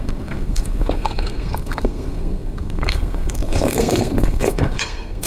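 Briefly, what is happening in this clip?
Crab shell crunching and cracking between teeth while the meat is eaten, with chewing in between.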